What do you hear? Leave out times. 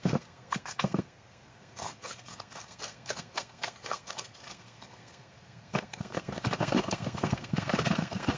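Gravel and dirt clattering on a prospecting classifier's mesh screen over a plastic bucket.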